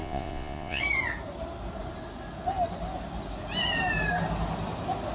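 A kitten with a piece of plastic stuck on its head meowing twice: a short high meow about half a second in and a longer, slowly falling meow around three and a half seconds in.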